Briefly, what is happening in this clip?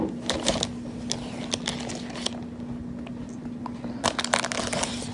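Paper cross-stitch pattern chart rustling and crinkling as it is handled, in three bunches of crackles, over a faint steady low hum.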